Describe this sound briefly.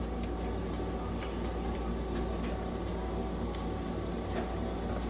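Nebulizer machine running steadily with a low hum, delivering medicated mist to a cat for inhalation therapy; a few faint, irregular ticks sound on top.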